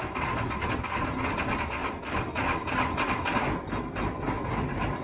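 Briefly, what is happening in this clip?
John Deere tractor's six-cylinder diesel engine running just after a jump-start, heard from the cab, with thick smoke coming from the exhaust stack: a cold start.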